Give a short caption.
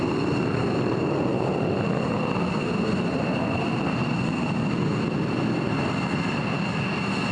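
Jet aircraft turbine whine: a steady high-pitched tone over a low engine rush.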